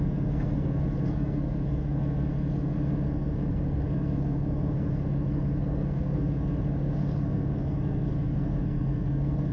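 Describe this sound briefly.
Motorcycle engine idling steadily at standstill.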